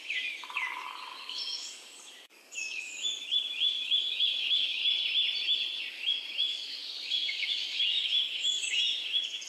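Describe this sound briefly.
Birdsong ambience: many small birds chirping and trilling in rapid, overlapping phrases.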